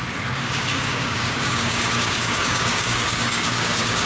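Wadding polish rubbed by gloved hand along a stainless-steel motorcycle fork tube, a faint steady rubbing that cleans light surface rust off the tube.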